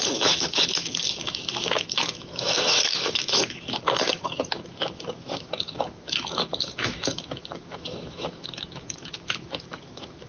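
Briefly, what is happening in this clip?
Eating raw marinated prawns.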